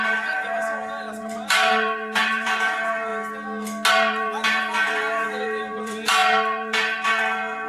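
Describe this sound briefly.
Church bells of the Basílica de Zapopan rung by clappers pulled on ropes, in a Mexican repique de pino.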